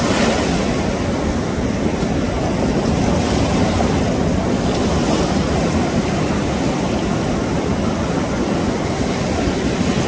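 Surf breaking and washing over a sandy beach in a steady rush, with wind blowing on the microphone.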